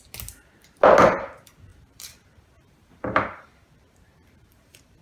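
Duct tape being pulled off the roll and torn, two short tearing sounds about two seconds apart, with a few small clicks of handling.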